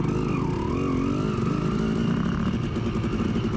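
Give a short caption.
Yamaha WR450F single-cylinder four-stroke dirt bike engine under way, revs rising and falling over and over with the throttle.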